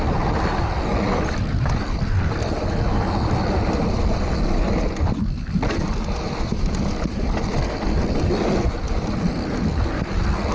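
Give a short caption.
Wind buffeting an action camera's microphone as a Scott Genius full-suspension mountain bike rides fast down a dirt trail, mixed with its tyres rumbling over the ground. The noise is loud and steady, with a few brief lulls.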